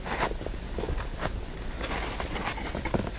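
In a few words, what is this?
insect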